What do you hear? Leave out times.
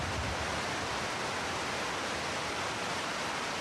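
Heavy rain pouring down steadily in a thunderstorm, an even rushing hiss.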